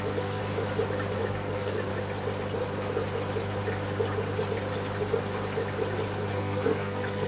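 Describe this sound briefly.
Marine aquarium's circulation pumps running, a steady low hum with a fluttering buzz, under an even wash of moving, trickling water.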